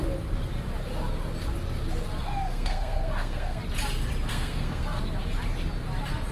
Traffic Sound, Sitting in the park, Near the traditional markets, Bird calls
Da’an District, Taipei City, Taiwan, July 2015